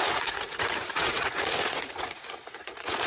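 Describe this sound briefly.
Sheets of sublimation paper crinkling and rustling in irregular bursts as hands handle and rearrange them.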